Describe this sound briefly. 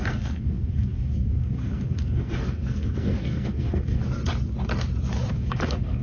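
Laces and stiff leather of Dr. Martens 1460 boots being handled: a string of short scrapes, rubs and clicks as laces are pulled through the eyelets and a boot is worked off the foot, over a low steady hum.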